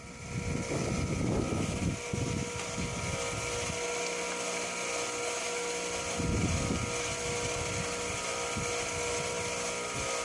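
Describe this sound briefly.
Harbor Freight tile saw running with a steady motor whine while its blade cuts rock.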